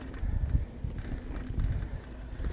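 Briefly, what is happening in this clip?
Mountain bike riding fast down a dirt singletrack trail: tyres rumbling over the rough ground.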